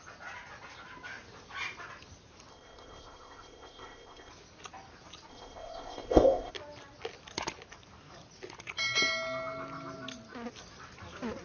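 Close eating sounds of a man chewing and smacking his lips as he eats rice and fish by hand, with two sharp loud smacks about six and a half and seven and a half seconds in. A brief steady pitched call sounds for about a second and a half after that.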